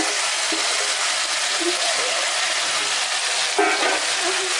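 Soaked rice sizzling as it is dropped into hot ghee and butter in a stainless steel kadai: a steady frying hiss from the wet grains hitting the hot fat, with a short clink about four seconds in.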